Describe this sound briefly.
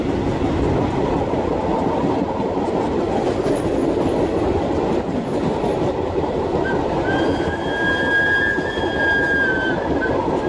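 Train running along the track: a steady rumble with the clickety-clack of the wheels over the rails.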